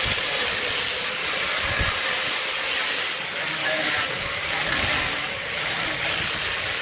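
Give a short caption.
Bosch angle grinder with a sanding drum running steadily against a wooden vase turning on a lathe: a motor hum whose pitch wavers slightly, over a continuous hiss of abrasive on wood.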